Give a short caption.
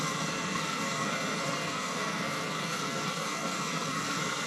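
Gas brazing torch burning with a steady hiss while a copper condenser pipe is brazed onto a deep-freezer compressor.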